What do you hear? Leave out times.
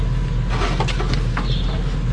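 A hand screwdriver working screws out of the sheet-metal casing of an air-conditioner outdoor unit: scattered small clicks and metal taps over a steady low machine hum.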